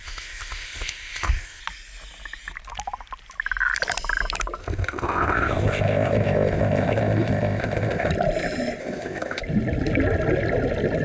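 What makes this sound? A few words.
underwater bubbles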